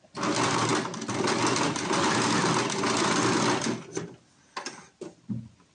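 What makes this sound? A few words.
sewing machine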